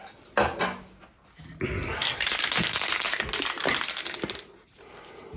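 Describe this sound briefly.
Aerosol can of black primer spraying onto the bare metal back of an excavator seat.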